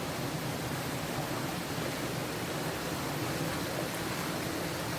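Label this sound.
flowing water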